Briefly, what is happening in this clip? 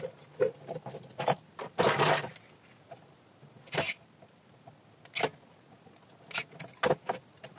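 Small metal parts of a three-phase electricity meter clinking and knocking as it is handled and dismantled.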